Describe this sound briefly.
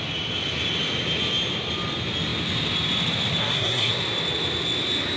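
Jet aircraft engine.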